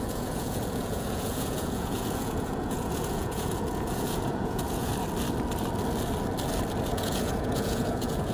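Aluminium foil crinkling and rustling in short irregular bursts as it is folded around the rims of clay pots, over a steady rushing noise.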